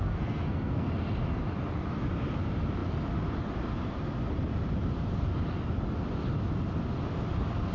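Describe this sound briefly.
Boeing 737-800's CFM56-7B jet engines running: a steady, unbroken rumble with a faint steady whine over it.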